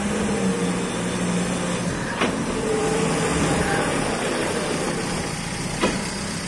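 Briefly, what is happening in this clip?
JCB 535-140 telehandler's diesel engine running, its speed rising and falling as the machine drives and manoeuvres.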